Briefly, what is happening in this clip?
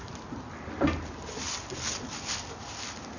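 Goat kids' small hooves pattering and rustling on loose straw bedding as they step about.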